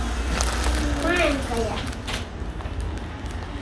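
A child's voice, a short quiet phrase about a second in, with a few light knocks and rustles from children playing.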